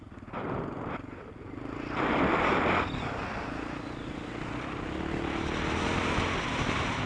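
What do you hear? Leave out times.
Off-road motorcycle engine running hard along a dirt track.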